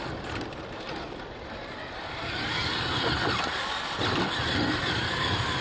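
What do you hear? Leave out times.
Radio-controlled monster trucks racing on dirt: motors and drivetrains whining and tyres churning.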